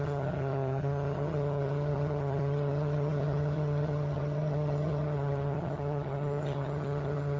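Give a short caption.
A motor running steadily: a low hum with a few higher tones that waver slightly in pitch.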